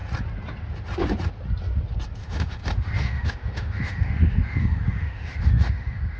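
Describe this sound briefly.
Knife work on fish: irregular sharp clicks and knocks over a steady low rumble.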